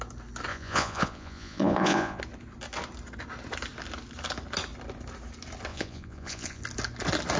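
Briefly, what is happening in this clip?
Trading card packaging being torn open and crinkled by hand, with scattered small handling clicks.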